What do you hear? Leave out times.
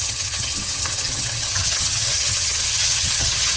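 Chopped onion and ginger sizzling in hot olive oil in a stainless steel pot: a steady frying hiss. A spatula stirs through it, with a few dull knocks against the pot.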